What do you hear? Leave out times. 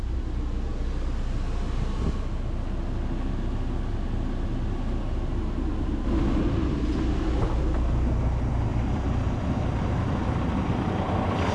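Cummins X15 diesel engine of a semi truck idling steadily, heard from inside the cab, with a couple of faint clicks.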